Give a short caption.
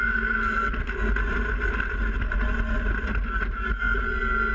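Kubota BX compact tractor's three-cylinder diesel engine running, heard from a camera mounted on the loader arm, with a steady low rumble and a steady high whine above it.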